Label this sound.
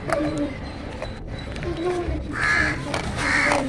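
crow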